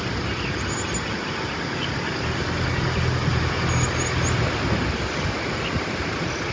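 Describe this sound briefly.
Steady low rumble of a vehicle's engine and road noise.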